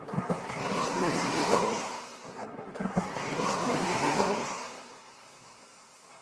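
Small surf waves breaking and washing up a sandy beach: two surges of wash, the second dying away about four and a half seconds in, then a quieter lap of water.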